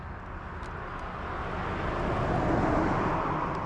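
A vehicle passing: a rushing noise that swells, peaks about three seconds in, then fades, over a steady low hum.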